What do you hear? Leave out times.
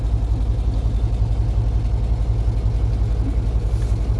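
Vehicle engine and drivetrain running steadily at low speed, heard from inside the cabin as a loud, even low drone, with a few sharp clicks and knocks from the vehicle being jolted on a rough dirt track.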